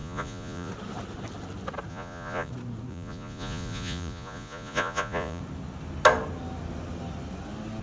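Small sharp metal clicks and taps from a C-frame screw clamp tool pressing rivets into a toy truck's pressed-steel pickup bed. They come scattered, with a cluster about four and a half seconds in. The loudest click comes about five and a half seconds in and rings briefly.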